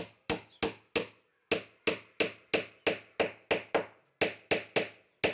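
Claw hammer striking the inside of a wooden boat hull: about twenty sharp blows, roughly three a second, each with a short ringing tail, with a brief pause about one and a half seconds in and the blows stopping near the end.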